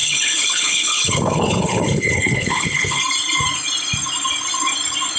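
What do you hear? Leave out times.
Sawmill band saw cutting lengthwise through a large log, its blade giving a steady, high-pitched metallic ringing whine.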